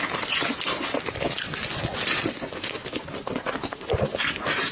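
Close-miked wet chewing and lip-smacking as a soft purple taro cream cake is bitten and eaten, with a run of irregular small mouth clicks and a longer wet smack near the end.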